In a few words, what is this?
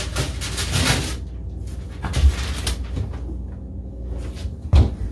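aluminium foil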